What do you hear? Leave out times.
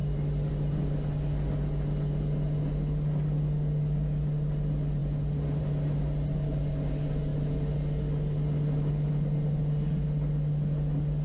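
Steady low drone of twin turboprop engines and propellers heard inside the cockpit of a carrier aircraft on approach, a strong even hum with a few fainter fixed tones above it.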